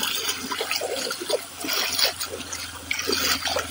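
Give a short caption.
Footsteps wading through shallow floodwater, irregular splashes with each step.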